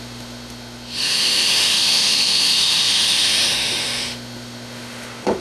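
A steady hiss lasting about three seconds, then a single sharp click near the end, over a faint low mains hum.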